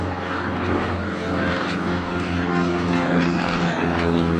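Single-engine propeller light aircraft flying overhead. The steady drone of its piston engine and propeller grows slightly louder about halfway through.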